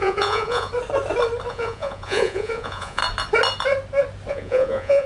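A young man's high-pitched, whining "crying laugh": a held squeal that breaks into a run of pulsing squeals, about three a second, from about three and a half seconds in. Empty glass bottles clink against each other as he clutches them.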